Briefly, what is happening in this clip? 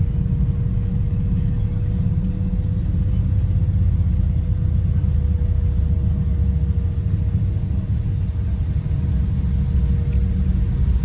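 Cabin sound of an Embraer 175 jet landing.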